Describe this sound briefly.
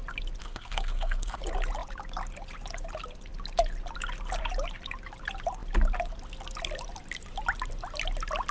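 Running water pouring and trickling without pause, a continuous splashing, bubbling stream with a low rumble underneath.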